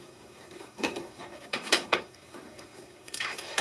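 Scattered light clicks and knocks of hands working at the rudder cable fittings along the side of a carbon-fibre kayak cockpit, a few at a time with short gaps between.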